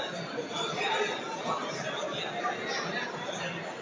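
Chatter of several people talking at once, overlapping voices with no single clear speaker standing out.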